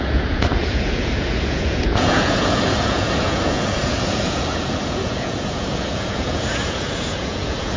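Sea surf breaking and washing over rocks: a steady rushing noise that comes in suddenly about two seconds in. Before that, a low rumble with voices in the background.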